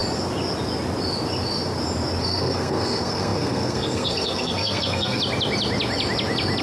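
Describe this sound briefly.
Cricket chirping in a steady, even, high-pitched pulse throughout.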